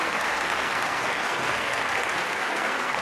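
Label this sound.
applause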